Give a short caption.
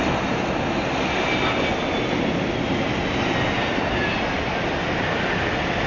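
Boeing 767-200F jet freighter landing and rolling out.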